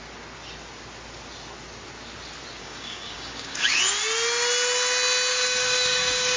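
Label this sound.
rotary tool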